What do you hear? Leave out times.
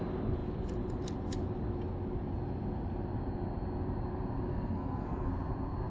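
Steady engine hum with a constant drone, over a dense low rumble of wind on the microphone.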